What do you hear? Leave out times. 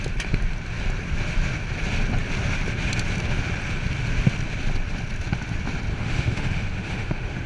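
Mountain bike rolling over a dirt singletrack: a steady low rumble of the knobby tyres on packed dirt, with the bike rattling and knocking irregularly over bumps.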